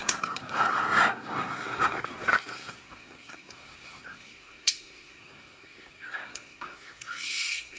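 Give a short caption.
Steel carabiners and a zipline trolley pulley clinking and rattling as they are clipped onto a steel cable, with handling rustle and a few sharp clicks.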